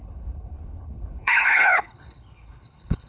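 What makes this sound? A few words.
rooster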